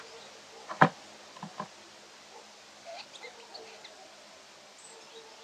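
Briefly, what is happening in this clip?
Eurasian jay making a few brief, soft sounds.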